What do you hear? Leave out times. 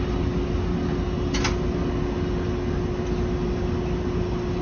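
Hankai Tramway type 701 streetcar heard from inside the car: a steady hum holding one pitch over a low rumble.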